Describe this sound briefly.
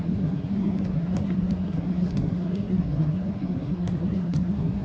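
A sheet of origami paper being folded and creased by hand, giving soft, scattered crinkles and taps. Under them runs a steady low hum.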